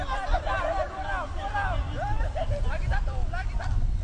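Several men's voices talking and calling out over one another in lively group chatter, with a steady low rumble underneath.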